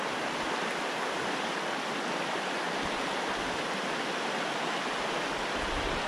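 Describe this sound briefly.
Small mountain creek rushing and splashing over rocks: a steady rush of running water.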